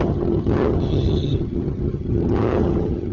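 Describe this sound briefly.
Kawasaki Z900's inline-four engine, loud through an Austin Racing slip-on exhaust, revved again and again.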